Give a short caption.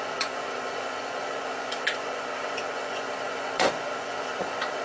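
Steady machine hum with a handful of short, sharp clicks and taps from small parts being handled on a light fixture.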